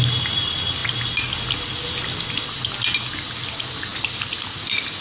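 Kachoris deep-frying in hot oil in a metal kadai, sizzling softly, with scattered sharp clicks as a metal spoon turns them over against the pan. A low hum runs underneath, loudest at the start and fading.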